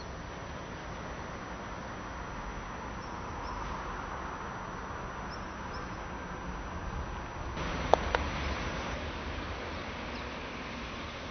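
Outdoor city ambience: a steady low hum of distant traffic with faint bird chirps, and two sharp clicks close together about eight seconds in.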